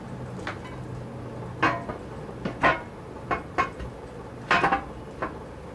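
Cast iron tractor wheel centre clanking and clinking against a steel rim as it is set down and shifted into place, about eight sharp metal knocks at irregular intervals, the loudest around two and a half and four and a half seconds in.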